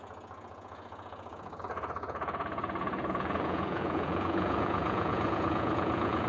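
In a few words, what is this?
thresher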